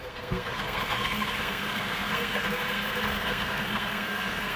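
Elegoo Centauri Carbon enclosed CoreXY 3D printer printing, its fans and motors running with an insanely loud, steady noise and several held tones. A single short knock about half a second in.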